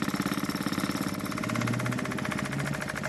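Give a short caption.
A 16cc single-cylinder model diesel stationary engine, with mechanical injection and compression ignition, running on pump diesel with a rapid, even exhaust beat. It has only just been started and is still warming up.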